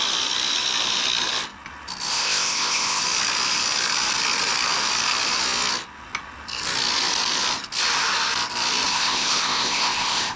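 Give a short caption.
A wood lathe turning tool cutting into a spinning wood cylinder, with a rough hiss as shavings peel off. It comes in several long cuts broken by short pauses, where the tool is lifted and only the lathe's low hum remains.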